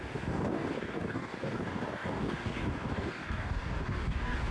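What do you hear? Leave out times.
Car driving at speed: steady road and wind noise, with wind buffeting the microphone.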